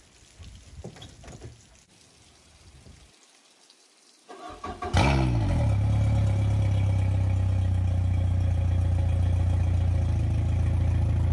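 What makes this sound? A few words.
outboard motor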